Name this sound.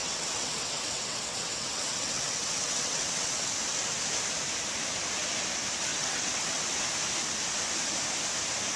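waterfall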